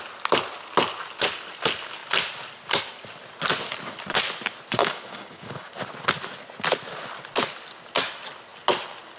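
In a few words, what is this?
axe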